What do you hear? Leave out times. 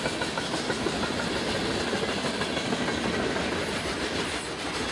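Boxcars of a passing freight train rolling by at steady speed, steel wheels clicking evenly on the rails over a continuous rumble.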